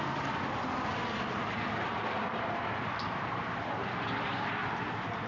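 Steady outdoor rushing noise, even and unbroken throughout, with no distinct events standing out.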